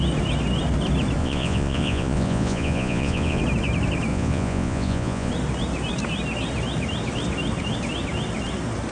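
Quick, evenly repeated chirps from a small bird or insect, in runs of one to three seconds, over a steady low rumble.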